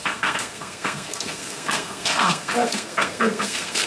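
Chalk writing on a blackboard: a quick series of sharp taps and scratches as words are written, with a couple of short squeak-like or murmured sounds partway through.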